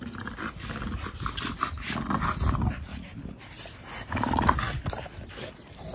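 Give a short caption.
Two American bully dogs play-wrestling, making dog noises in irregular bursts along with the scuffle of their bodies.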